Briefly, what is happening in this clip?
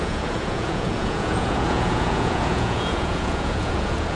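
Traffic heard while riding a two-wheeler: a steady engine and road hum.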